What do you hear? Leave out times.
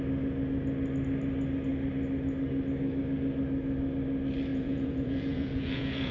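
Steady low mechanical hum at an unchanging pitch, like a motor running.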